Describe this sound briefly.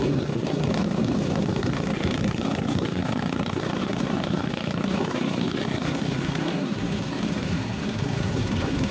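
Small motorcycle engine running steadily as the bike is ridden along a road, with road noise.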